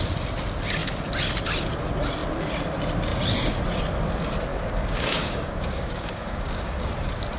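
Axial Ryft RC rock bouncer's electric motor and drivetrain running, a steady whine with a low rumble, broken by several short scrapes as the truck works over rough ground.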